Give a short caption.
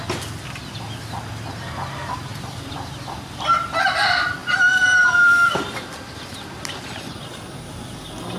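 Chickens clucking in the background.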